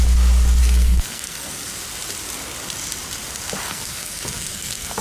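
Sliced meat sizzling on a hot camping griddle plate: a steady hiss, with a few faint scrapes and taps of a metal turner. A low hum beneath it cuts off about a second in.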